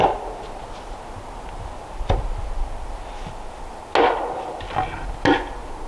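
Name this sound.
wood chopping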